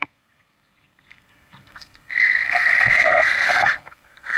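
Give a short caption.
Electric motor and geartrain of an ECX Barrage Gen2 RC crawler whining in throttle bursts as it climbs the windshield glass, stopping and starting repeatedly.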